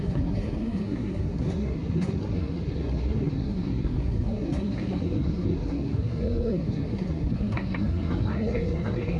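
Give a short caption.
Airliner cabin noise while the jet taxis on the ground: a steady low rumble from the engines at low thrust and the rolling wheels, with a faint steady high whine and a few scattered clicks.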